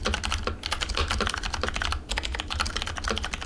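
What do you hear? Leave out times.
Fast, continuous typing on a Filco Majestouch 2 TKL mechanical keyboard, built with lubed, stickered 67g Cherry MX Clear tactile switches, lubed Costar stabilizers and dye-sub PBT keycaps.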